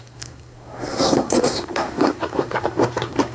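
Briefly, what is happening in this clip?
Close-miked eating of budae-jjigae with ramen noodles: four loud slurps of noodles spread through, with chewing and crunchy mouth noises between them.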